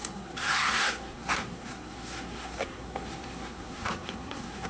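A hand sweeping semolina across a countertop: one gritty brushing swish about a second in, then a few light taps as the pizza dough is handled on the wooden board.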